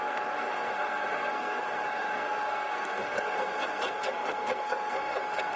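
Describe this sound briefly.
Homemade milling machine cutting a long slot in a metal plate with an end mill: a steady motor and spindle whine over the grinding of the cut.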